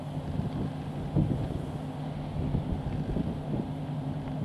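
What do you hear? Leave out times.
Claas Lexion 670 combine harvester working in standing barley, a steady engine and threshing drone with a constant hum. Wind buffets the microphone throughout, with a few sharp gusts.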